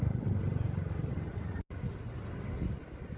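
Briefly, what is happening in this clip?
Road traffic going past.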